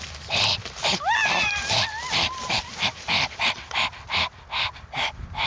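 Someone running hard through low forest undergrowth: rhythmic swishing strokes, about two or three a second. About half a second in, a high wavering whine-like cry rises and holds for about a second and a half.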